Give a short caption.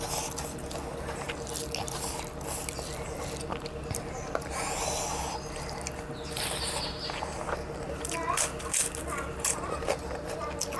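Close-up eating sounds: crisp crunching bites of fried Chinese papad and chewing, with scattered sharp crackles.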